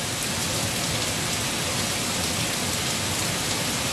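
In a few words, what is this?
rain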